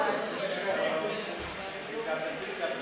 Cologne - Goooooooaaaaaaal at the FIFA World Cup 2010
Watching the World Cup game England vs. Germany when Lukas POdolski strikes 2:0